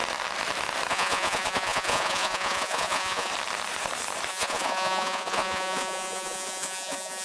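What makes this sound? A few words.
firecrackers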